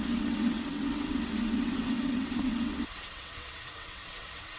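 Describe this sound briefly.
Steady machine-like hum with a low drone over a hiss.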